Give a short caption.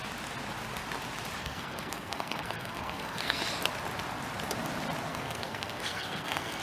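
Steady heavy rain falling on leaves and ground.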